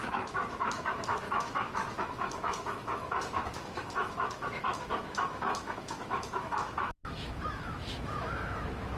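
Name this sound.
dog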